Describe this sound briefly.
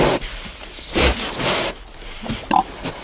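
Truffle pig rooting in the forest floor with its snout, making an irregular run of short snuffles and grunts as it smells for black truffles.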